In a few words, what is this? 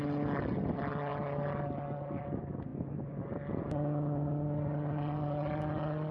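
model aircraft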